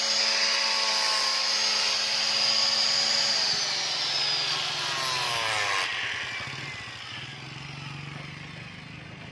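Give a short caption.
Electric angle grinder with a sanding disc grinding a steel sword blade.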